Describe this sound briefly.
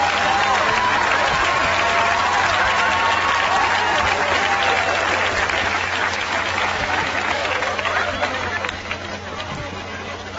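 Studio audience applauding, with some voices mixed in.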